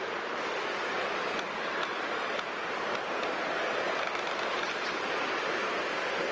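Steady rushing noise, with a few faint clicks about one and a half to four and a half seconds in.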